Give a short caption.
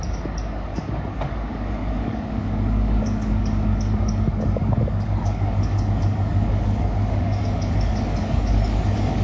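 GWR Class 43 HST diesel power car coming alongside the platform and running past with its coaches.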